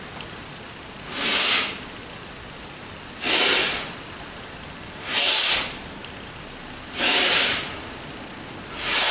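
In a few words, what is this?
breathing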